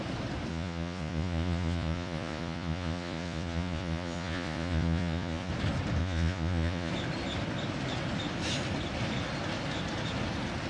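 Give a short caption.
Freight train of open wagons rolling past with a steady rumble and wheels clattering on the rails.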